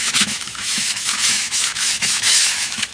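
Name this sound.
cloth rubbing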